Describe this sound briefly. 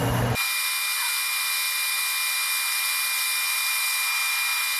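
Atlas metal lathe turning a chuck backplate, the cutting tool taking a pass to cut the register: a steady machine whine with several high steady tones.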